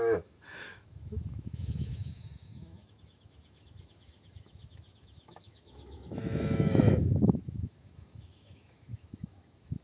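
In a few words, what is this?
cow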